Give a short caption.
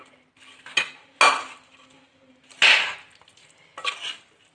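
A metal spoon stirring and scraping spice-coated chicken pieces in a steel kadai, mixing in the masala and garlic paste: irregular clinks and scrapes against the pan.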